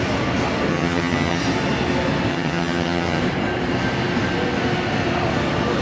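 Steady mechanical rumble with a faint hum, unchanging throughout, with no distinct knocks or calls standing out.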